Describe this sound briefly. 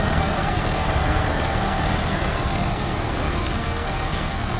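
Airford 12V portable tire air compressor running steadily while inflating a car tire.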